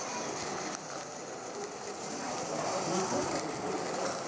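Live-steam model Shay geared locomotive running along the track, its vertical-cylinder engine, line shaft and bevel gears making a rapid, continuous mechanical clatter.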